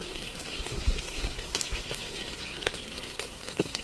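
Fish sizzling in a frying pan over a campfire: a steady crackling hiss with a few sharp pops. A faint steady hum runs underneath.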